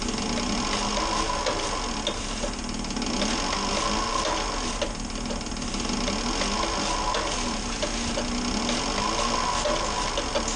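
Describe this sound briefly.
Cobra leather sewing machine stitching through harness leather: a light, irregular ticking of the needle strokes over a faint, steady motor hum.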